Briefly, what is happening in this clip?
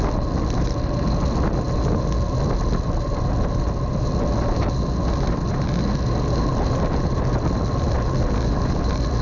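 Loud, steady wind rumble buffeting the microphone of a camera moving at speed, with no break or change.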